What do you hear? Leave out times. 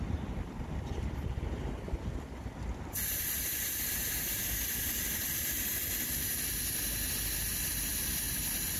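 Compressed air hissing at a car tyre's valve as the tyre is inflated, over a steady low rumble.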